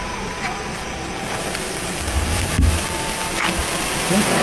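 Three or four hand-held sparklers lit together, burning with a steady hiss that grows stronger through the second half. A single dull thump sounds just before three seconds in.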